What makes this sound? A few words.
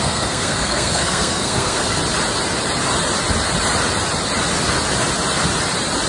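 waterfall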